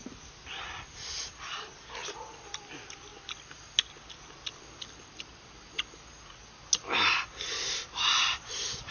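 A person eating crisp fruit dipped in salt and chili: wet chewing and small mouth clicks, then a run of several louder crunching bites near the end.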